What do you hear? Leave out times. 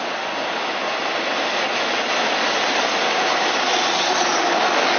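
EF210 electric locomotive and a long container freight train passing, with rhythmic clatter of wagon wheels over rail joints and a thin wheel squeal in the latter half.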